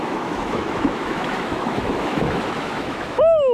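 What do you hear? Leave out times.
Moving river water with wind on the microphone and a few sharp paddle splashes.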